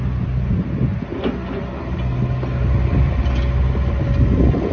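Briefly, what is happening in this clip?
Hitachi ZX48U-5A mini excavator running, its diesel engine holding a steady note while the hydraulics work the boom and slew the upper structure round. A few knocks and clanks are heard along the way.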